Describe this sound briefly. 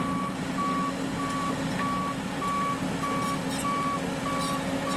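Case 650M WT crawler dozer's diesel engine running steadily.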